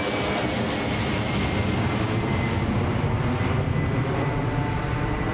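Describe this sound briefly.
A fixed-wing airplane passing by. Its engine is a steady rush with a thin whine that slowly falls in pitch.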